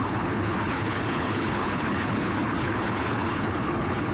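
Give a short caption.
Freight train of tank cars and covered hoppers rolling steadily past, its wheels running on the rails.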